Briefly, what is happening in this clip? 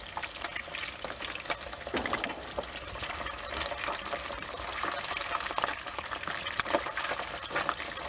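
Fish pieces frying in hot oil in a wok: a steady, dense crackling sizzle as a wooden spoon ladles the oil over them.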